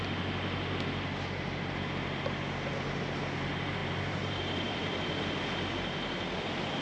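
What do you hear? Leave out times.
Diesel engine idling steadily: an even low drone with a faint thin whine above it.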